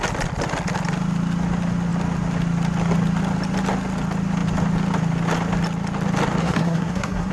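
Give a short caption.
Motor scooter's small engine running while being ridden.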